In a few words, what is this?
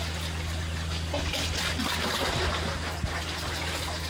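water lapping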